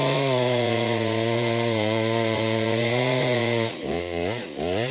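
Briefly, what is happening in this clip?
A large Stihl Magnum professional chainsaw running at high revs while cutting up a big felled trunk.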